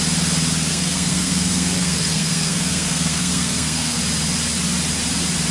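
Single-engine light aircraft's piston engine and propeller running steadily, heard inside the cabin as an even low hum under a constant hiss.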